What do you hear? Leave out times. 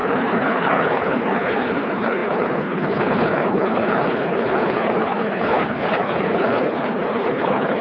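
Boeing 767-300 airliner on final approach, its twin jet engines making a steady rushing noise that grows gradually louder and brighter as the plane comes closer.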